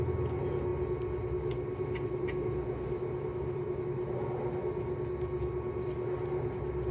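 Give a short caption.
A steady mechanical hum, a constant mid-pitched tone over a low rumble, from a motor or engine running.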